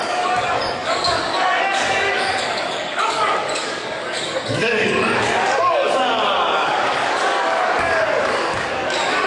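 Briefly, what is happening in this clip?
Basketball game sound in a large gym: a ball bouncing on the hardwood court amid indistinct voices of players and spectators, with the room's echo.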